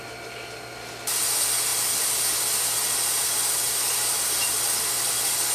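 A steady hiss, like air or gas blowing, that switches on abruptly about a second in, over a low steady hum.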